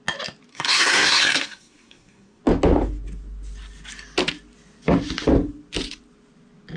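Cordless drill run once, a short rising whir about a second in, as the screw holding the wooden mounting board to the bass is driven out. Then several wooden knocks and clunks as the board is handled and laid on the table.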